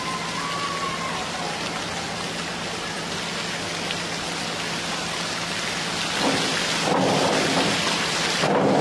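A steady, rain-like hiss of water in the diving pool. From about two-thirds of the way through, crowd voices and cheering rise over it.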